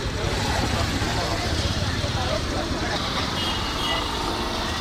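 A steady low rumble with an even background hiss, under faint voices of people talking nearby; it cuts off suddenly near the end.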